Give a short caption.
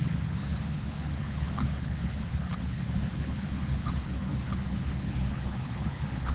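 Steady low motor rumble, with a few faint sharp clicks over it.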